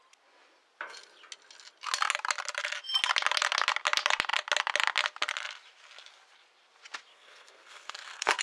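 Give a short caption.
Aerosol spray paint can hissing as paint is sprayed: two longer sprays.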